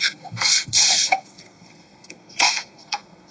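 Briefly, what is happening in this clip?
Plastic snap-fit clips of a Lenovo V310 laptop's bottom cover clicking loose as the cover is pried off by hand.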